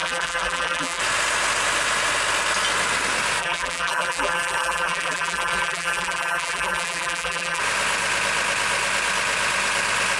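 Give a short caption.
Case IH Maxxum 125's 6.7 L six-cylinder turbo diesel engine running steadily at idle.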